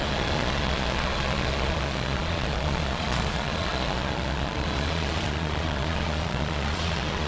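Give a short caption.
Self-propelled forage harvesters running under load, chopping standing corn and blowing the silage into a truck alongside, a steady heavy machinery drone.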